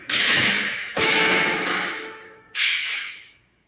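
Film-trailer impact hits: three heavy booms about a second apart, each ringing out in a long fading tail, the last dying away to silence just before the end.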